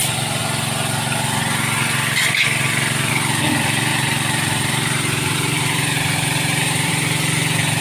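Small engine, likely a water pump draining the pond, running steadily at an even speed. A brief sharp noise about two seconds in.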